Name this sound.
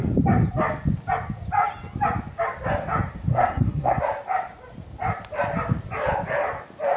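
dog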